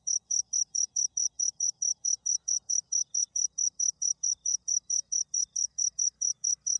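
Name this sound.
cricket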